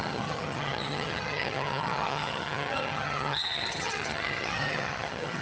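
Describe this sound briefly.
Basketball bouncing on a hardwood gym floor during a youth game, among indistinct voices of players and spectators echoing in a large hall.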